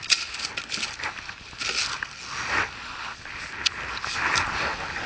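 Irregular rustling and small clicks of fishing tackle being handled: a jig lure in the fingers and a spinning rod and reel being taken up. A louder rustling burst comes near the end.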